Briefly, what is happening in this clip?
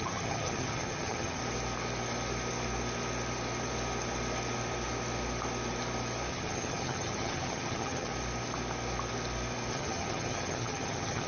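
Aquarium filter or water pump running: a steady trickle of moving water over a constant low electric hum, with a few faint clicks.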